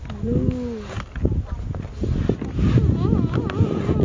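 A long modelling balloon being blown up by mouth, with hard puffs of breath forced into the rubber. A wavering, voice-like tone comes in near the end.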